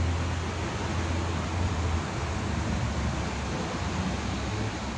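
Steady rushing hiss with a low hum beneath it, unchanging throughout.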